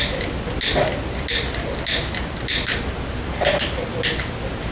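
Shimano Altus M310 8-speed trigger shifter being clicked by hand through its gears: a series of sharp clicks, some in quick pairs.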